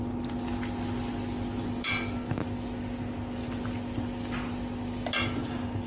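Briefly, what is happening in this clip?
Scattered sharp clinks and knocks of metal on a metal baking tray, about a dozen spread through, over a steady low hum.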